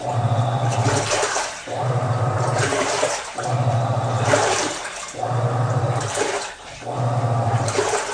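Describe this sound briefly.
AQUA AQW-GS70H top-loading washing machine in its wash cycle.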